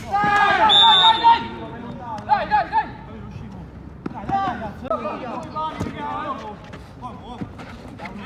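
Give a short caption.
Players shouting and calling out on a small football pitch.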